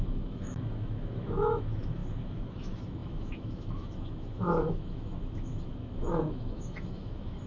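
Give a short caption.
Cat meows.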